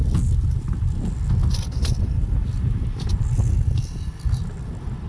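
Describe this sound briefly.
Strong wind buffeting the microphone in a steady low rumble, with scattered sharp clicks and metal clinks from gear being handled in a tow truck's side toolbox compartment.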